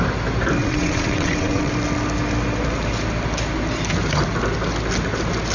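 Super Stripper 170 cable stripping machine running with a steady low hum, with scattered clicks and rattles of copper wire strands and two sharper knocks, one about a second in and one just after four seconds.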